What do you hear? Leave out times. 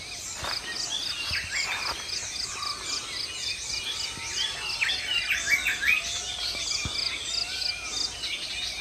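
Wild animal chorus: many birds chirping and calling over a continuous high-pitched pulsing chorus of frogs, with a few faint knocks.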